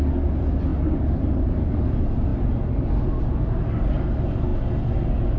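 Steady low rumble of a ro-ro ferry under way, heard on its open passenger deck.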